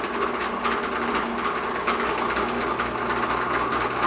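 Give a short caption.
Drill press running as a twist drill bit is peck-fed into aluminum held in a vise.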